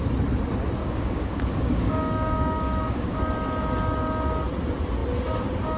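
Siemens light-rail trolley's horn sounding a chord of several pitches in long blasts from about two seconds in, two long ones, a short toot and another long one, over the steady rumble of the train running on the rails.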